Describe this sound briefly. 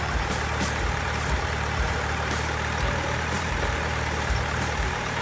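Heavy truck engine running steadily with a low rumble, the engine sound given to a miniature remote-control cargo truck as it drives.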